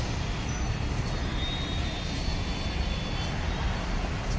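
Steady rumble of heavy road traffic on a busy city road.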